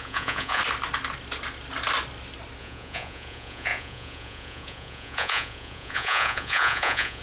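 Small metal hardware such as bolts clicking and clinking as it is handled on a metal panel, in irregular bursts of quick taps, busiest in the second half.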